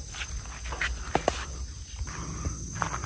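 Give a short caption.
Irregular light footsteps on fallen leaves and gravel, a scatter of sharp clicks over a low steady rumble.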